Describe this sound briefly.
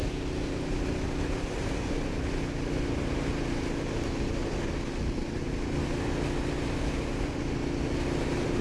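Aprilia RSV4 1100 Factory's V4 engine running at a steady, light cruise in sixth gear at about 55 mph, with wind rushing over the microphone.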